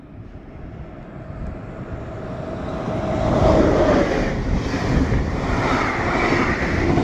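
Electric locomotive-hauled passenger train approaching and passing close by at speed. The rumble builds for about four seconds and a tone falls in pitch as the locomotive goes by. The coaches' wheels then click rhythmically over the rail joints.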